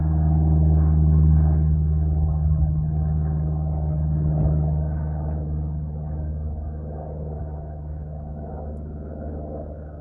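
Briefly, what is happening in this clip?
Red mason bee chewing its way out of its cocoon.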